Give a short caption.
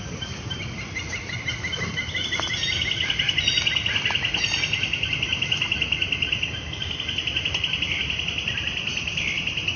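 Forest ambience.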